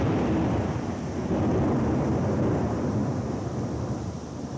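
A thunderclap breaks suddenly and rolls on as a loud, deep rumble that slowly fades over several seconds, over the steady hiss of rain.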